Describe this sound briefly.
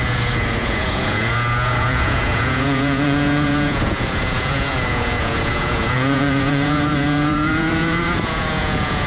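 Rotax Junior Max kart's 125cc single-cylinder two-stroke engine, heard from onboard, revving up in long rising sweeps and dropping back again and again as the kart accelerates along the straights and lifts off for the corners.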